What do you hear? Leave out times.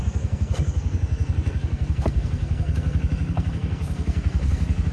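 Diesel engine of earthmoving or land-filling machinery running steadily with an even low throb.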